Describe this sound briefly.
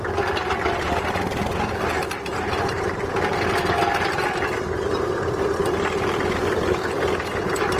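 Farm tractor engine running steadily under load, turning a PTO-driven compost spreader's spinning disc.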